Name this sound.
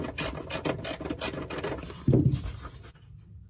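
ratchet wrench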